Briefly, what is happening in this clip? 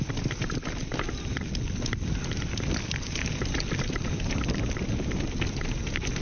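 Mountain bike descending a rocky, gravelly trail at speed: tyres crunching over loose stones, with constant rattling and knocking from the bike as it takes the hits, and wind buffeting the camera microphone.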